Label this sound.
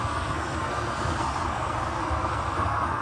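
jet engine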